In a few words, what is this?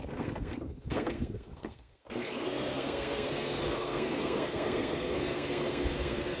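pressure washer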